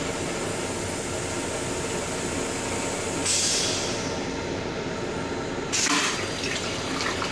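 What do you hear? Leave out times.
LIRR M7 railcar toilet's stainless steel bowl going through its flush cycle.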